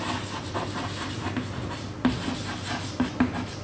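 Chalk scratching on a chalkboard as a word is written out by hand, with a few light taps of the chalk and a sharper tap just before the end.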